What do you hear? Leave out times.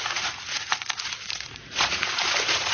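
Small plastic bags of diamond painting drills crinkling as they are handled and sorted.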